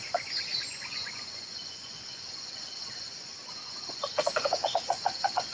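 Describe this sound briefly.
Red junglefowl clucking in long runs of rapid clucks, three main bouts with short higher calls between.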